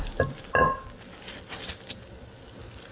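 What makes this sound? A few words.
mortar and pestle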